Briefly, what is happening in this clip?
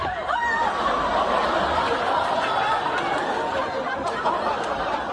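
Sitcom studio audience laughing hard at a pratfall gag.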